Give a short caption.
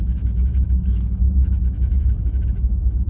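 Scratch-off lottery ticket being scratched with faint, irregular rasping strokes, over a steady low hum inside a car cabin.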